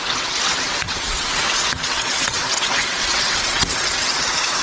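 Pieces of chicken breast frying in hot oil in a frying pan, a steady sizzle with a few sharp ticks about 1, 2 and 4 seconds in.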